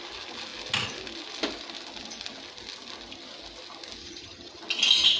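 A metal ladle clinks twice as it is set down, about a half and one and a half seconds in. Near the end comes a short, louder hiss.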